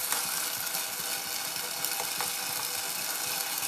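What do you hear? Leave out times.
Pulao rice frying with spices in a nonstick saucepan: a steady sizzle, with a few light scrapes and taps of a metal spoon stirring it.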